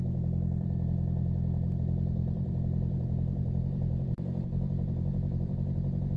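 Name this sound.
car exhaust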